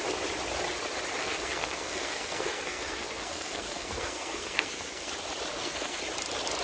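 Steady rushing outdoor background noise, with one brief faint high chirp about four and a half seconds in.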